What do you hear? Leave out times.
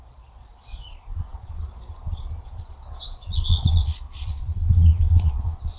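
Songbirds singing in short, repeated chirping phrases.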